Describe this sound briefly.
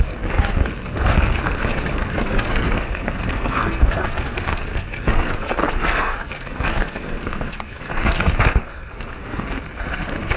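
Mountain bike rolling fast down a rough dirt forest trail: steady tyre noise on dirt and stones, with frequent rattles and knocks from the bike over the bumps.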